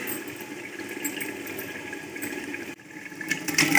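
A faint steady hiss, then about three and a half seconds in a steel ladle starts scraping and clinking against a steel pressure cooker as cooked dal is spooned out of it.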